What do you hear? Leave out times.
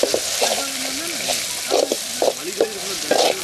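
Chopped onion, tomato and spice powder sizzling as they fry in a large metal kadai, stirred with a perforated steel ladle that scrapes and clinks against the pan at irregular intervals over a steady sizzle.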